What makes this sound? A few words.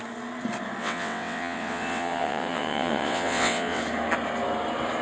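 motor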